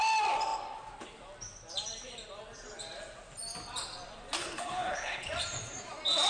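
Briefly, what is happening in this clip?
Live basketball play in a gymnasium: a ball dribbling on the hardwood and sneakers squeaking briefly.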